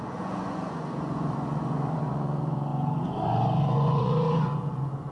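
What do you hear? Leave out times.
Engine and road noise heard from inside a moving car.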